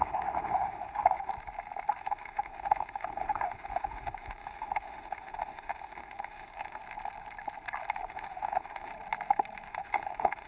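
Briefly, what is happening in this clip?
Underwater sound from a GoPro sealed in its waterproof housing while snorkeling: a steady, muffled water rush with a constant scatter of faint crackling clicks.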